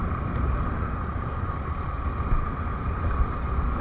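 Motorcycle riding noise heard from on the bike: a steady engine drone over an uneven low wind rumble on the microphone.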